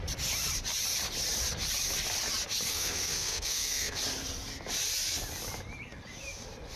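Scratchy rubbing noise right at the microphone, pulsing in even strokes about three times a second, as of cloth or a hand brushing the camera's mic; a brief burst of lower clattering near the end.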